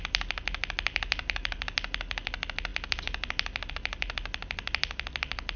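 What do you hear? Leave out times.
Fast, continuous typing on a mechanical keyboard fitted with linear switches lubed with Krytox 205g0: Gateron CAP Milky Yellow v2.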